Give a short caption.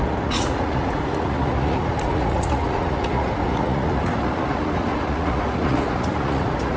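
Eating by hand from steel plates.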